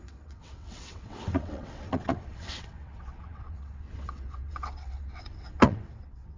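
Light handling noises and a few soft knocks as a metal oil filter cover with its greased gasket is fitted over the oil filter on a TGB 1000 engine case. Near the end one sharp click, the loudest sound, as the cover meets the case. A low steady hum runs underneath.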